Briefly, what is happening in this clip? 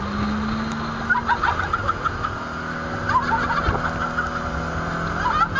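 An outrigger boat's engine running with a steady drone, under loud wind and water noise as the boat crosses rough sea, with people's voices calling out at times.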